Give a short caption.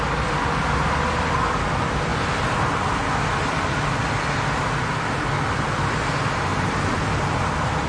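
A car driving along a road: steady low rumble of engine and tyre noise.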